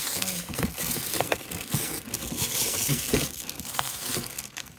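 Clear plastic wrapping crinkling and rustling as cordless phone handsets sealed in it are handled, with small clicks through the rustle. It is loudest for the first few seconds, then eases off.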